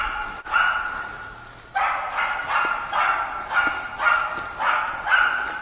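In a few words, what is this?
dog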